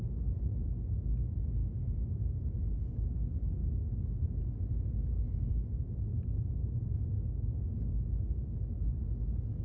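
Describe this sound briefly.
Steady low rumble of a moving vehicle heard from inside the cabin: engine and tyre noise on a snow-covered road.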